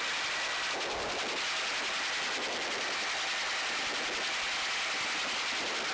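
Helicopter hovering with its cabin door open, rotor and turbine noise loud and close, the rotor chop coming as a rapid, even pulsing over a rushing roar.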